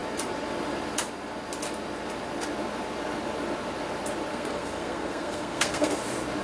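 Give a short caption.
Steady background hum with scattered small clicks and taps from a small pick working at a laptop's plastic screen bezel.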